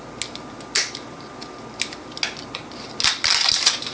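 Sharp clicks and rattles of a small plastic spool of solder being handled and picked at to get it open. Single clicks come about a second apart, then a quick run of louder clicks near the end.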